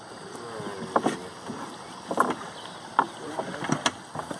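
Wooden boat moving through the water, with sharp knocks and splashes of strokes about once a second over a steady hiss of wind and water.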